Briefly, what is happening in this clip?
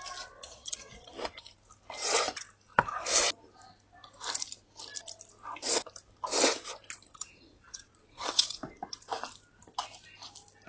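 Close-miked chewing and mouth sounds of a person eating rice with their fingers, with many short, irregular smacks and clicks separated by pauses.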